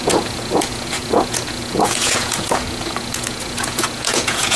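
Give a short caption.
Pages of a scrapbook paper pad being turned one after another: a run of short paper rustles and flicks.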